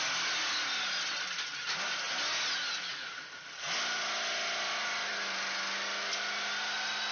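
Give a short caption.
Trophy truck's Chevrolet V8 racing engine heard from inside the cab, loud and revving hard, its pitch rising and falling through the gears.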